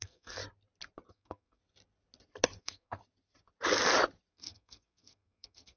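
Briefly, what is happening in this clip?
Close-up eating sounds of sauce-coated beef bone marrow: scattered wet chewing, smacks and clicks at an irregular pace as the marrow is eaten and the bone pieces are handled.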